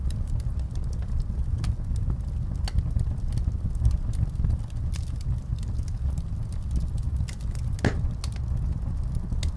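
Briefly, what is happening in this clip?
Fire burning.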